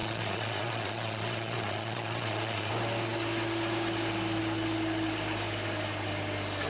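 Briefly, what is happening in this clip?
Combilift four-way forklift running with a steady low hum.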